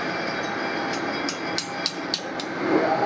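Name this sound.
metal bracket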